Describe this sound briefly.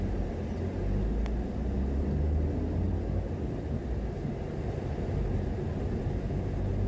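Low, steady rumble of a car driving through city traffic, engine and road noise.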